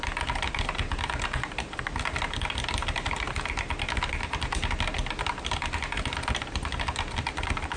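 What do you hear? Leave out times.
Typing on an RK925 folding mechanical keyboard with RK low-profile red (linear) switches and thin ABS keycaps: a steady stream of light keystroke clicks. The keys with stabilizers give a slight metallic sound.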